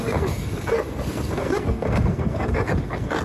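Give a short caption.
Latex balloons squeaking and rubbing against each other and a metal rail as hands twist them into place, in irregular short squeaks, over wind rumbling on the microphone.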